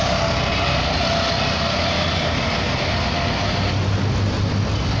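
Engine and road noise heard on board a vehicle driving along a busy city street, with other traffic around. A low engine hum grows stronger about four seconds in.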